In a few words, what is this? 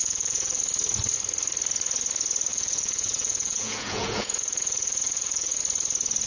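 crested jay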